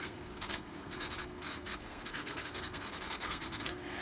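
Paper blending stump rubbing graphite into sketchbook paper in quick short strokes, a soft scratchy rubbing, with a single sharp click near the end.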